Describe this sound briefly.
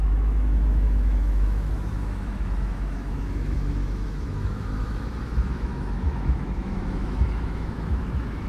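Cars driving past close by at a city street crossing.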